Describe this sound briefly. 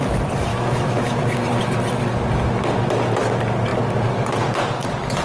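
A utensil stirring an egg, cream and bacon mixture in a stainless steel bowl.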